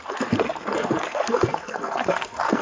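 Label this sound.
dog wading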